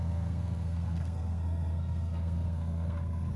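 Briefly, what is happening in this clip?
A water-well drilling rig's engine running steadily under load as the drill bores into the ground, a loud, even, deep hum.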